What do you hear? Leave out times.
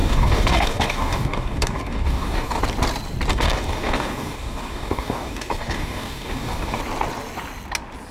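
Mountain bike descending a dirt bike-park trail: tyres rolling over dirt and gravel with a low wind rumble on the microphone, and sharp clicks and rattles from the bike over bumps.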